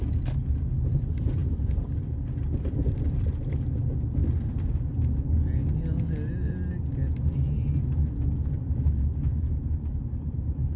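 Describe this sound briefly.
Steady low rumble of a car's engine and tyres on the road, heard from inside the cabin while driving, with a few faint clicks.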